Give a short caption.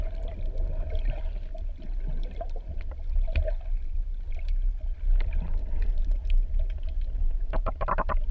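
Water noise heard through an underwater camera held below the surface: a constant low rumble.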